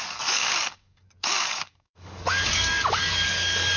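Short bursts of clicking, rattling handling noise from hand work on a small RC crawler's chassis and parts, each cut off abruptly. About halfway through, a steady sound with a held high tone begins.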